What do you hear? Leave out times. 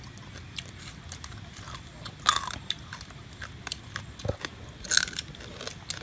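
Chewing and crunching of cooked crab.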